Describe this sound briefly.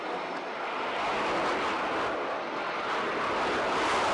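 Twin-engine MiG-35 fighter jet flying past.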